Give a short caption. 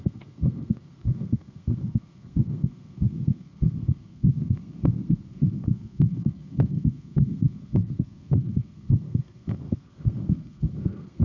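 A woman's heart beating fast and steadily after a workout, a regular series of low thumps.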